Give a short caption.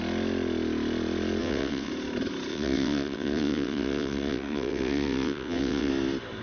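2019 KTM 300 XC single-cylinder two-stroke dirt bike engine running under the rider's throttle on slow singletrack.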